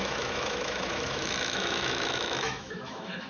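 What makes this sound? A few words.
serger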